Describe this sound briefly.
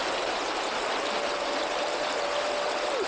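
Shallow, low-water river running over stones: a steady rush of water.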